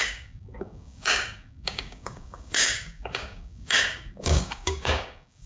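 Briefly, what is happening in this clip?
Side cutters snipping the excess leads off soldered LEDs on a circuit board.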